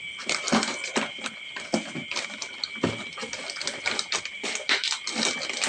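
A water-filled plastic bag being pressed and smoothed flat by hand inside a foam incubator box: irregular plastic crinkling with soft ticks and taps. A faint steady high hum runs underneath.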